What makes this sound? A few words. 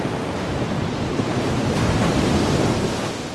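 ocean waves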